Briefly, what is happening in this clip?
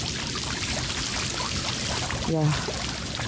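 Steady trickle of water running into a garden pond.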